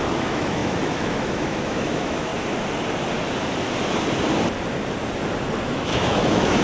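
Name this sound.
ocean surf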